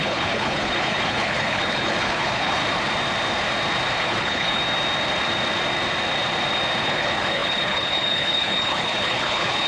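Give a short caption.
Jet airliner engines running steadily, a broad roar with a high whine on top.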